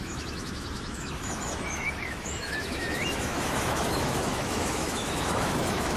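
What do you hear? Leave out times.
Outdoor ambience: birds chirping and trilling over a steady rushing background noise that swells and eases.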